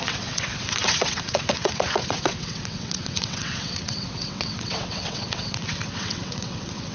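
Knife chopping by hand: a quick run of about eight sharp knocks in a second and a half, the last few the loudest.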